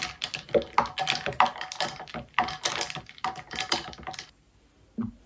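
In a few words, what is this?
clicking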